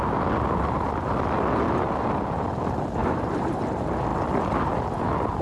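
Steady rush of wind on the microphone mixed with road rumble from a vehicle travelling along a gravel road.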